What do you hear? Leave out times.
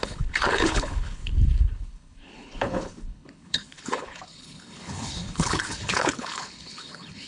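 Water sloshing and splashing against a plastic kayak hull, with several sharp knocks on the hull.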